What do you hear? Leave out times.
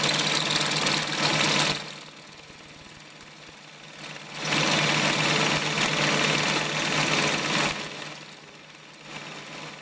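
Small metal lathe running, its spinning drill bit cutting into a cast inlet manifold fed against it by hand, a steady motor hum under a harsh cutting noise.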